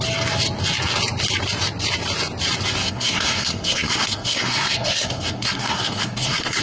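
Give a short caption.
A stack of rupiah banknotes being counted fast by hand, flicked off one by one with three fingers: a quick, irregular run of crisp paper flicks and rustles.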